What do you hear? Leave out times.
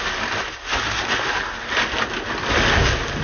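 Fresh pine shavings being shaken out of a bag and spread as coop bedding: a dense, dry rustling and crinkling with scattered small knocks.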